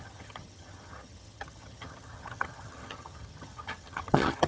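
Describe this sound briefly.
Cables and plastic dash trim rustling, scraping and clicking as the cables are worked up through the dash by hand.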